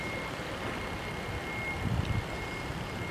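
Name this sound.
train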